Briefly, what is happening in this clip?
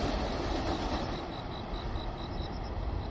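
Yellow electric local train running along the line, its rumble fading as it moves away.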